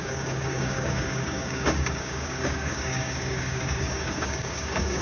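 Volk's Electric Railway's short-wheelbase two-axle electric car running on 825 mm narrow-gauge track: a steady low motor hum under the rumble of wheels on rail, with a few sharp knocks about one and a half seconds in and again near the end. Wind buffets the microphone.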